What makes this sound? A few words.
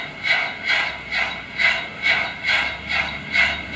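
model locomotive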